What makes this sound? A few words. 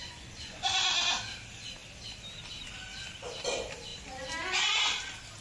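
farm animal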